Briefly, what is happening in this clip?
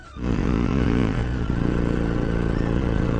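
Motorcycle engine running under steady throttle, heard from the rider's on-board camera.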